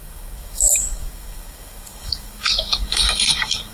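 A single computer mouse click about a second in, then a quick run of keyboard keystrokes in the second half as a short word is typed.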